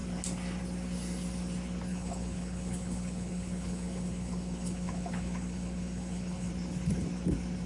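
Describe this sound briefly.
Steady low electrical hum, with a few light clicks and taps from small parts being handled while O-rings are greased.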